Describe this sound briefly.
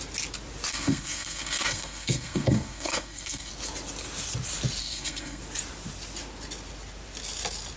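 Scissors cutting paper in short, irregular snips, with paper rustling as it is handled and a couple of sharper knocks.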